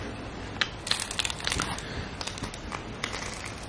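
Crinkling and crackling of an ice pack's plastic wrapper as it is handled. There is a dense flurry of sharp crackles about a second in, then scattered crackles.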